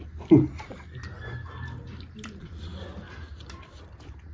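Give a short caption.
Close-miked eating: chewing with many small wet clicks and lip smacks.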